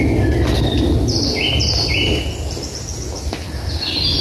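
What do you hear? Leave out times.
Woodland birds singing: repeated phrases of quick high notes that step downward, over faint low background noise, with a few soft knocks.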